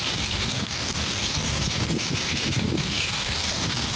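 Wind buffeting the microphone of a moving bicycle, with a steady fine crackle of the tyres rolling over a crushed-gravel path.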